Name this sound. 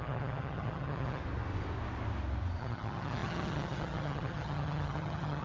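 traffic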